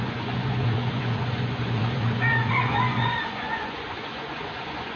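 A rooster crowing once, about two and a half seconds in, over a steady low hum that cuts off shortly after.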